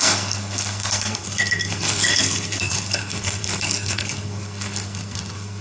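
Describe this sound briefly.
A foil snack bag of Oishi onion rings torn open with two sharp crackling pops.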